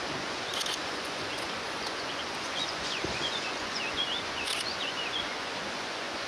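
Steady rushing noise, with a small bird twittering briefly in the middle and three short, sharp clicks spaced a couple of seconds apart.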